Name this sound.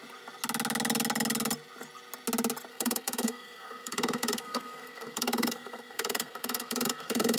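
wood file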